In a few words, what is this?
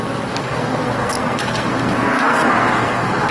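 motor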